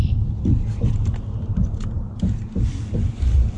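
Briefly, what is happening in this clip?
Low rumble of wind on the microphone, with knocks and rustles of handling as a largemouth bass is lifted with a fish grip.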